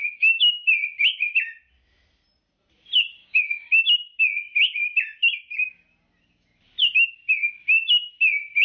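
Red-billed leiothrix (Pekin robin) singing: three fluty, warbling phrases of about eight quick down-slurred notes each, with short pauses between them.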